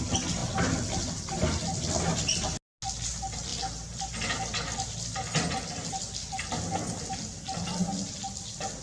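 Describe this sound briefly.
Steady patter of rain with dripping water, joined by a faint pulsing tone through most of the stretch and a few soft knocks.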